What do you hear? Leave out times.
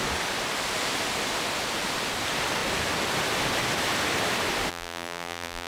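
Sea surf breaking and washing over a shallow sandy beach: an even rushing wash that slowly swells and eases.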